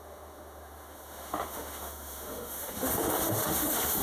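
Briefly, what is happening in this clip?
Cardboard boxes being shoved and knocked aside.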